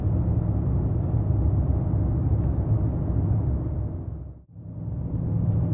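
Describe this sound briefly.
Mercedes-Benz Actros truck cruising on the highway, heard from inside the cab: a steady engine drone with road and wind noise.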